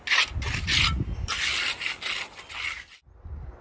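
Steel trowel scraping and pressing across wet concrete, a run of about five rough strokes, as the foundation concrete is worked level.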